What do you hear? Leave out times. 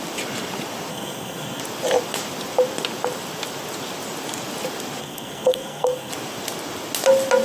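Wood campfire crackling under a cast iron Dutch oven: scattered sharp pops over a faint steady hiss.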